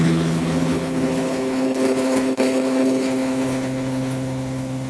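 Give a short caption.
Closing film score.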